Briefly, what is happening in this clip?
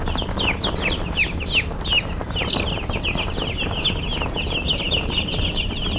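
A flock of baby chicks peeping without pause, many short high-pitched cheeps overlapping.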